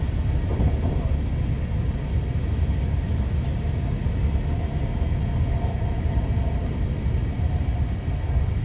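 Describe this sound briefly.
Running noise heard inside a Type 72 electric multiple unit: a steady low rumble from the wheels and running gear.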